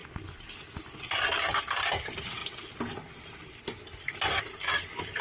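Wooden spatula scraping and stirring through eggs and tomato sauce in a non-stick frying pan, with the sauce sizzling on the heat. There are bouts of scraping about a second in and again after four seconds.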